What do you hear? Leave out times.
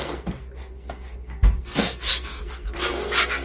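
A toddler laughing hard in breathy, panting gasps, with short knocks and rubs from a phone being handled.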